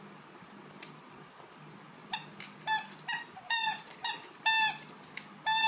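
A squeaky plush toy squeaking as two dogs chew and tug on it: about seven squeaks in quick succession starting a little over two seconds in, mostly short, the last two held longer.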